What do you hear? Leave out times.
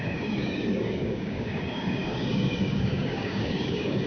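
Covered freight wagons of a long goods train rolling past close by: a steady rumble of wheels on rail, with a high wheel squeal that wavers and comes and goes.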